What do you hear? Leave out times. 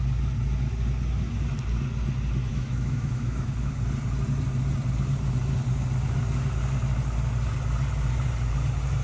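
Blue Print Engines 400 cubic-inch small-block Chevy V8 crate engine idling steadily through a 3-inch Pypes exhaust.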